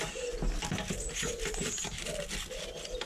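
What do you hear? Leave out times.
Clicks and rustles of a roll of masking tape being pushed onto a hand masker's tape holder, with a faint low wavering tone in the background.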